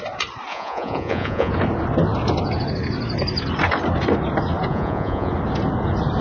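Scattered knocks and clunks as a window air-conditioner unit in a homemade plywood frame is handled and carried, the loudest two close together about four seconds in.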